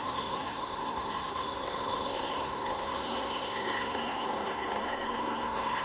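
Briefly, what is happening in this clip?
Wood lathe motor running with a steady whine while a one-inch shear scraper, freshly burred, shears fine shavings off a spinning sycamore bowl. The cutting gives a high scraping hiss that rises and falls as the tool moves. It is a light finishing cut to clear tool marks.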